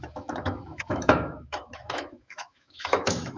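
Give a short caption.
Irregular clicks, knocks and short scrapes as the control-panel cover on top of a Samsung top-load washing machine is pushed and pried loose by hand.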